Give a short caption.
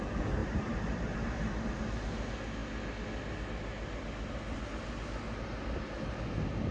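Steady rumbling wind noise on the microphone at the ship's rail, with a faint low hum underneath.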